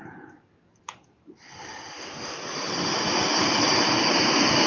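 A sharp click about a second in, then a steady hiss of air that swells over a second or two and holds.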